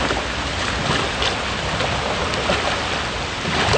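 Shallow river water running over a gravel riffle: a steady rush with small scattered splashes.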